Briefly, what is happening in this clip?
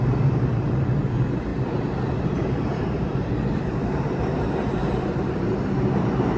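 New York City subway train of R142-series cars pulling out of an underground station.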